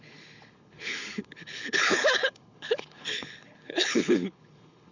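A person's voice close to the microphone making short non-word sounds, with breathy noise about a second in and two louder bursts about two seconds in and again about four seconds in.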